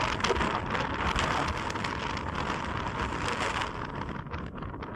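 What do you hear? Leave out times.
Strong wind gusting over open moorland grass and buffeting the microphone, rising and falling in strength.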